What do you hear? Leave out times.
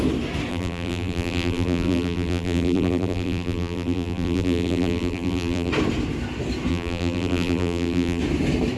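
Broad-gauge freight tank wagons rolling past close by: a steady rumble of wheels on rail, with scattered short clanks and clicks as the wheels cross the rail joints.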